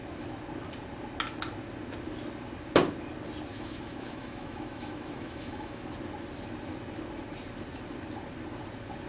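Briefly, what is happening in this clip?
Hands rubbing together with hand sanitizer, a soft steady rubbing.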